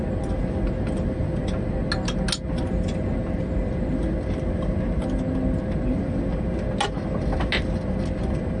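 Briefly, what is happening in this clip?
Steady hum of an Airbus A220 flight deck on the ground, with a held mid tone, while an engine start is under way.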